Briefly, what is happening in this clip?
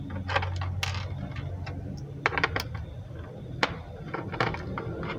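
Irregular small clicks and taps of a screwdriver on the screws and plastic bottom case of an Acer Z1402 laptop as the screws are undone, over a low steady hum.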